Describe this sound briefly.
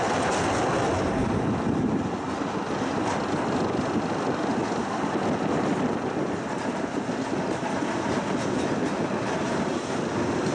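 Tram running along its rails, heard from inside the car.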